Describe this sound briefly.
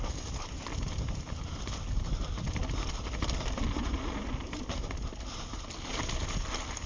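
Mountain bike rolling fast down a dirt and gravel trail: tyres crunching over stones, with scattered clicks and rattles from the bike as it goes over bumps, and a low rumble of wind or bumps on the mounted camera.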